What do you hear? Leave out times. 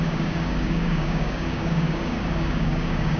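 Steady low engine-like rumble under an even hiss, with no clear beginning or end.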